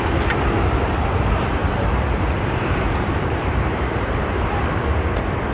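Airliner engines, a steady rush with a low hum that slowly fades, and one sharp click just under half a second in.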